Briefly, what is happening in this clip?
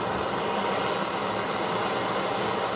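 Gas blowtorch running steadily with a loud, even rush of burning gas, its flame heating a brass joint for soldering.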